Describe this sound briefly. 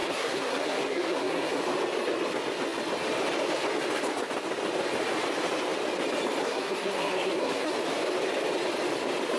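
A long train of stainless-steel passenger and baggage cars rolling past close by, giving a steady, even noise of wheels on the rails.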